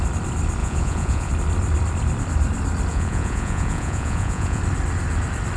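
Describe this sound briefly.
Wind buffeting the microphone with an uneven low rumble, over a steady high buzz of insects.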